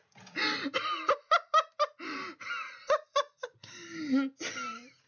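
A man laughing hard in a run of short bursts, dying away near the end.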